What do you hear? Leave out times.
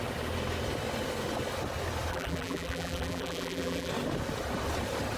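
BMW F800GS parallel-twin engine running under way on a gravel track, mixed with wind noise on the microphone and scattered knocks from the rough surface.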